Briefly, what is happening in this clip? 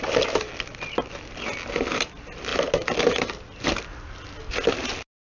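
Plastic packing film crinkling and rustling in irregular bursts as it is handled and pulled open around treadmill parts, with a few sharp crackles.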